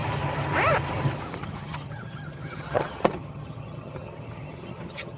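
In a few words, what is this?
boat engine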